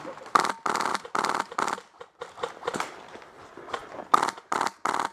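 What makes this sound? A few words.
airsoft gun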